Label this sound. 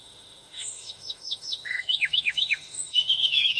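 bird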